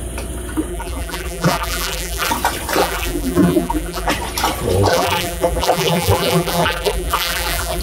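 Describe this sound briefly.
A hooked crucian carp splashing and thrashing at the water surface as it is played toward the bank.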